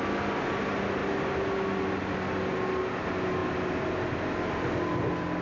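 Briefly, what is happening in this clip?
JR 205 series (0 subseries) electric train heard from inside the car at floor level: its traction motor and gear whine, several tones falling slowly and steadily in pitch as the train slows, over a steady rumble of wheels on rail.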